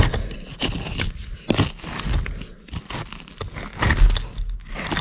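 Hand digging and scraping through loose soil and dump debris close to the microphone: irregular crunching and crumbling with sharp clicks, one sharp click a little under two seconds in.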